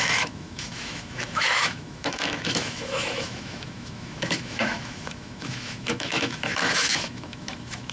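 A rotary cutter rolls through quilt backing fabric along an acrylic ruler at the start. After that comes handling noise: fabric rustling and a scatter of clicks and knocks as the quilt, ruler and cutter are moved about on a cutting mat, loudest in a short burst a little before the end.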